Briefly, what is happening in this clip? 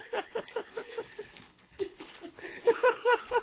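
People talking and laughing.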